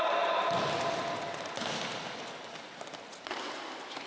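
Echoing sports-hall sound: a loud held, pitched call that stops under a second in and rings on in the hall, then two sharp knocks like a ball being kicked, at about two seconds and again at about three and a half.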